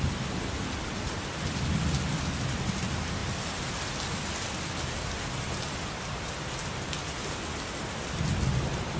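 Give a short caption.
Thunderstorm: steady heavy rain with rolling thunder.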